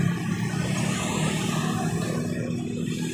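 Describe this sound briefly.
Diesel engine of an Isuzu Elf dump truck running steadily while its hydraulic hoist holds the bed up and the gravel load slides out, with motorbikes passing close by.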